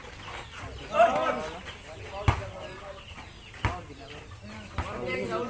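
Basketball bouncing on a packed-dirt court: a few separate thumps. They sound among clucking calls and voices, the loudest a short burst of calls about half a second in.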